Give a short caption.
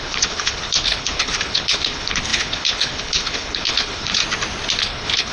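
Computer keyboard keys tapped in quick, irregular runs of faint clicks: cursor keys pressed to step between timeline markers, and a clip pasted at each one.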